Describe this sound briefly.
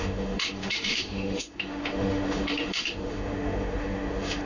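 A run of clinks and light knocks from a spirit level being set on a black metal floating-shelf bracket held against the wall, over a steady low hum.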